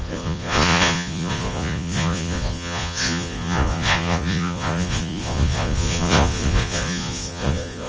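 A small dog and a German shepherd play-fighting, with low growling throughout and one loud, sharp bark about half a second in. Many short clicks, like claws on a tiled floor, come through with it.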